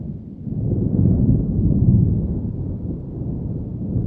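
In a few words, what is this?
rumble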